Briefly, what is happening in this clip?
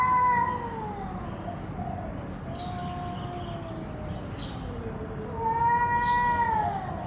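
Two domestic cats yowling at each other in a territorial standoff: long, drawn-out, wavering calls that rise and fall in pitch, four or five of them.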